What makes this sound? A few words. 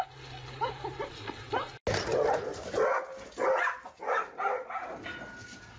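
dog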